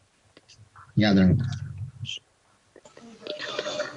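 A short, loud voiced sound from a person, a brief 'eh' or 'hm', about a second in, tailing off with a few small clicks. Faint murmured voices follow near the end.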